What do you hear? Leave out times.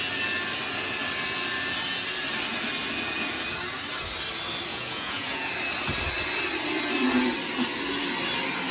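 Bosch portable table saw running steadily while a piece of wood is fed through the blade.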